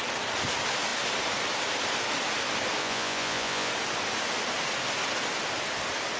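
Steady rushing hiss of strong storm wind, easing slightly over the few seconds.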